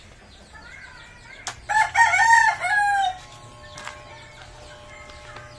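A rooster crows once, about two seconds in: a loud wavering call ending in a falling tail. After it a faint steady hum runs on, from the electric hair clippers now in use.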